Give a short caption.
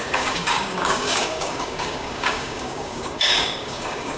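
Scattered sharp clicks and knocks from hands working on the plastic body of a new HP DesignJet T520 wide-format printer while its orange packing tape is pulled off.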